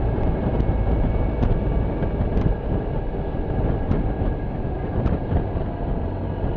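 Suzuki Burgman 650 scooter's parallel-twin engine running steadily while riding, mixed with a dense low rumble on the camera's microphone. A few faint, sharp ticks come at irregular moments.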